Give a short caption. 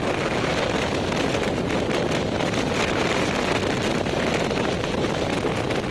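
Steady rush of wind over the microphone of a camera on a moving motorcycle, mixed with the motorcycle's engine running at an even cruising pace.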